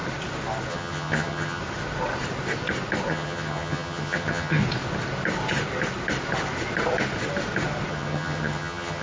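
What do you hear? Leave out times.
Pencil drawing on paper.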